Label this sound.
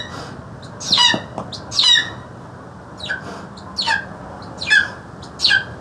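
eagle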